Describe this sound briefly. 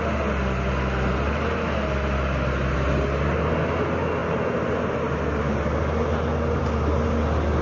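Caterpillar excavator's diesel engine running steadily, a constant low drone.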